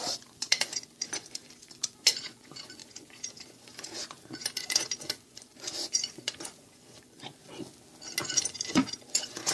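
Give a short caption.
A pug eating dry kibble fast from its bowl: irregular crunching and chewing, with the bowl clinking and scraping as the dog noses into it.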